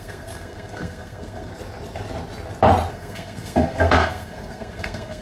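Chef's knife chopping on a wooden cutting board: a few sharp knocks about two and a half and three and a half seconds in, against a quiet background.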